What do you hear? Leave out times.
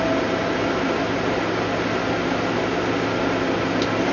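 Kubota M100GX tractor's diesel engine running steadily while the Terrain King KB2200 boom's hydraulics lift and fold the 60-inch rotary cutting head up for narrow transport.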